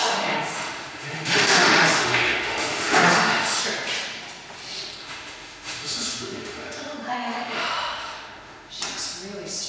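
Two loud thumps about one and a half and three seconds in, echoing in a large hall-like room, amid indistinct talking.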